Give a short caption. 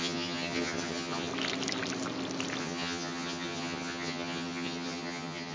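A hot cheese-and-bacon-topped potato casserole, just out of the oven, sizzling quietly with many small crackles and pops over a steady low hum.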